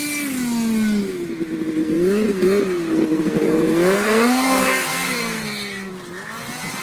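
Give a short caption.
Turbocharged Ski-Doo Summit 800 snowmobile's two-stroke engine, revving up and down repeatedly as the sled rides in close.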